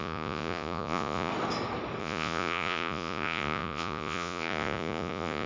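Steady drone of fishing-boat machinery, with a few sharp metallic clinks from the chain-weighted trawl net dragging across the wooden deck.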